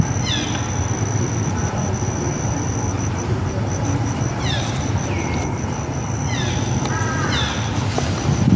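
Short descending chirping calls, repeated every second or so, over a steady high-pitched insect drone; a brief low rumble near the end is the loudest moment.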